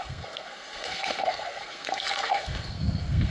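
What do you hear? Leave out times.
Lake water splashing and gurgling as a collapsible plastic water bag is dipped and scooped full at the water's edge, with scattered small splashes and rustles of handling.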